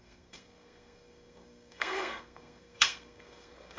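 Cordless drill driving screws into wood: a short whirr a little after halfway, a sharp click, then the drill motor starts again near the end, its pitch rising.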